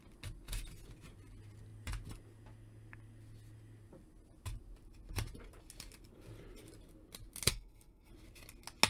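Cardboard accessory tray being opened by hand: scattered small clicks, scrapes and snaps of cardboard and tape, the loudest a couple of sharp snaps near the end.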